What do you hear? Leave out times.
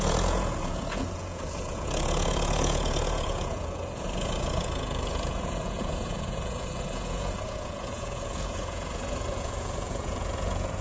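Belarus 510 tractor's diesel engine running under load while it hauls a trolley heaped with soil, swelling into louder revs several times.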